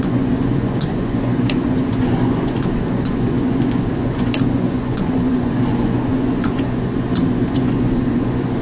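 Scattered soft computer mouse clicks, about one a second at irregular intervals, as the mouse edits a clip gain curve in Pro Tools. A faint steady low hum runs underneath.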